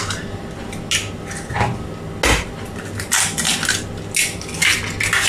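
Two raw eggs being cracked on the rim of a bowl and their shells broken open: a series of short, sharp cracks and clicks, the loudest a single knock about two seconds in.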